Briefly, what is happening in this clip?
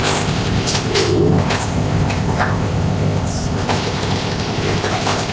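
Steady low hum of room tone, with a few faint short clicks scattered through it.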